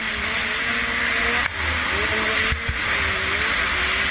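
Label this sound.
snowmobile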